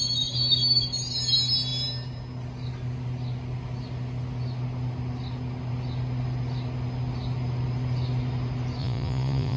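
GO Transit bilevel commuter train's wheels squealing high as it slows to a stop, cutting off about one and a half seconds in. A steady low hum from the standing train carries on, with faint high chirps repeating about three times every two seconds.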